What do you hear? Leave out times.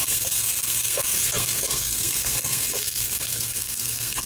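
Food sizzling in a hot frying pan while being stirred, with a utensil scraping and tapping against the pan.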